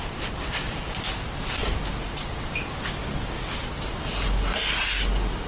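Light kitchen handling clicks with one sharp knock about two seconds in, then a kitchen knife slicing raw chicken on a bamboo cutting board, with a short scraping stroke a little before five seconds.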